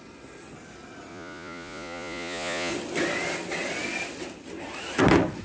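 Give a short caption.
Traxxas TRX-4 RC crawler's electric motor and gears whining.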